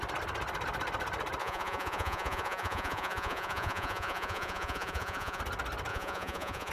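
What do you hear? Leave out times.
Ford 5000 tractor engine idling steadily while the tractor stands still.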